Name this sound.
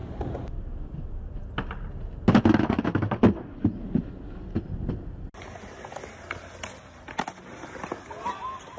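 skateboard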